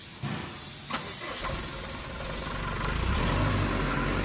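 Two short knocks, then a motor or engine starts about one and a half seconds in and keeps running with a steady low hum that grows a little louder.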